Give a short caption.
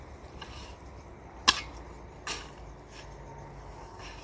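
A hoe blade chopping and scraping into dry grass and hard soil in a few separate strokes.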